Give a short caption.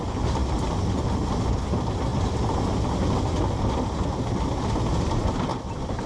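Narrow-gauge steam locomotive running along the line, heard from its footplate.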